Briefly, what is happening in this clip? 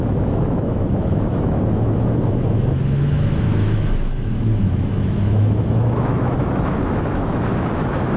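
Toyota Tacoma pickup driving: engine hum while pulling away.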